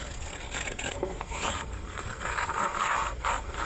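Scissors cutting through a sheet of paper: a run of short crisp snips and rasps as the blades work along the line.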